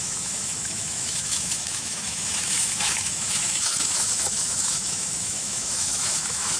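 Dry leaf litter rustling and crackling as macaques move on it, the sharpest crackle about three and a half seconds in, over a steady high insect drone.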